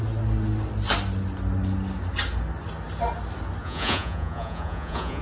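Light clicks and rustling from an O gauge model locomotive being handled and turned over in the hands, a handful of sharp clicks over a steady low hum.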